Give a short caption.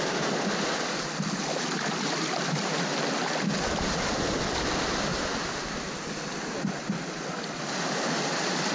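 Small waves washing up and running back on a sandy beach, the wash swelling and ebbing.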